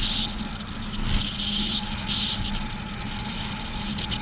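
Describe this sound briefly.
Steady road and wind noise from a trailer towed at road speed behind a Chevrolet Silverado, with a low drone underneath and a high hiss that comes and goes.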